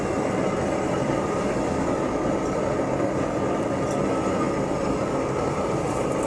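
Gas blowtorch burning with a steady hiss as it preheats the hot-bulb head of a Lanz Bulldog semi-diesel engine before starting.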